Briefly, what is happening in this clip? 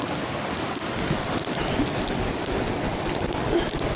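Small campfire of birch bark and damp sticks crackling, with irregular sharp pops over a steady hiss.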